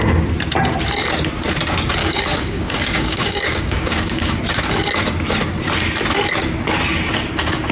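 Coins being fed one at a time into a vending machine's coin slot, clinking as they drop through the coin mechanism. The clicks come quickly and unevenly, thinning out near the end, over a steady low hum.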